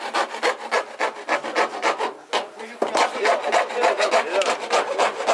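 A saw worked rapidly back and forth, cutting through the plastic casing of a washing machine in quick, even scraping strokes, pausing briefly about two seconds in before carrying on.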